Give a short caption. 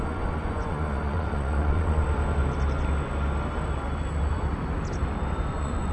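Large multi-engine RC model of a Hughes H-4 'Spruce Goose' flying past.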